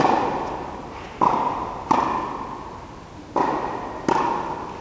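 Tennis ball struck by rackets and bouncing during a rally: five sharp pops in pairs about 0.7 s apart, each ringing on in the echoing indoor hall.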